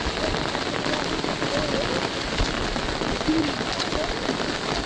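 Light rain falling on fabric umbrellas overhead: a steady hiss with many separate drop ticks.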